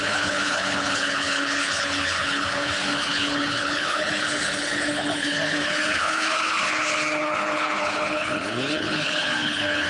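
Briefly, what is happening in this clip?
BMW sedan spinning doughnuts, its engine held at high revs with the pitch dipping slightly now and then, while the rear tyres screech continuously as they spin and smoke.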